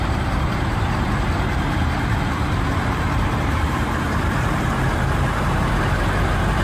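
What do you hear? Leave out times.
2017 Ford F-250 Super Duty pickup engine idling steadily, growing gradually louder.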